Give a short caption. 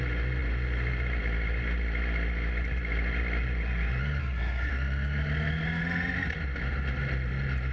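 Yamaha R6 sport bike's inline-four engine idling steadily, with a few short blips of the throttle.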